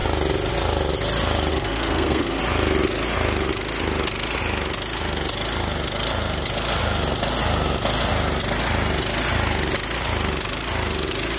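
Kohler Courage 20 hp single-cylinder engine on a Troy-Bilt Super Bronco riding mower running steadily, with a regular low beat.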